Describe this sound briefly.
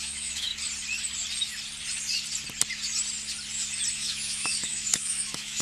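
A flock of common starlings chattering together in a tree: a dense, unbroken mass of overlapping squeaky whistles, chirps and clicks.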